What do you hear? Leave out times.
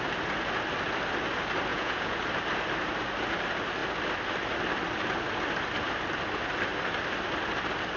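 Steady rain falling, an even hiss of rain on surfaces that holds constant throughout.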